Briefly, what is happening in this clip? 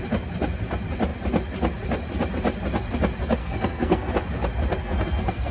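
Narrow-gauge steam train running, with the wheels clattering over the rails.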